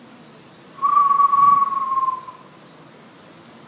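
A person's clear, high whistle-like tone, starting about a second in and held for about a second and a half, sinking slightly in pitch as it fades. It is a healing sound given during an in-water massage.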